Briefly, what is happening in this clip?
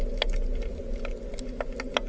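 Underwater crackle of snapping shrimp on a rocky reef.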